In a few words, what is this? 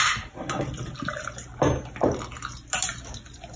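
clicks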